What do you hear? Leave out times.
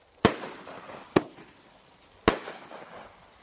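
A 500-gram consumer fireworks cake firing shot after shot.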